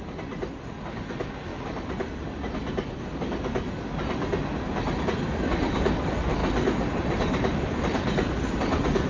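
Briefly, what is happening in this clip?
Covered hopper cars of a freight train rolling past close by, their steel wheels clacking over the rail joints.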